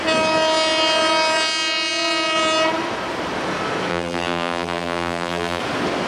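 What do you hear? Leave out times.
Surma Mail passenger train rolling past, its coaches clattering steadily over the rails.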